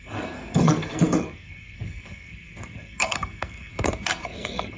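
Torque wrench tightening a diesel injector hold-down bolt to 14 N·m: a knock about a second in, then a quick run of sharp metallic clicks a little after three seconds.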